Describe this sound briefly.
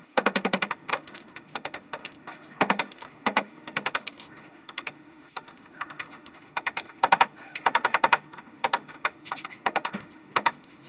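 Rapid, irregular crisp clicks and crackles of brittle, rust-lifted paint cracking and flaking off a rusted steel car door as it is pried up with a screwdriver tip.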